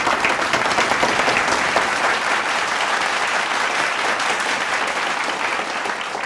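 Audience applauding: dense, steady clapping that eases off a little near the end.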